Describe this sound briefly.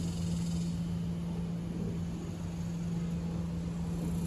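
Wind blowing through banana tree leaves, with a rough low rumble of wind and a steady low hum underneath.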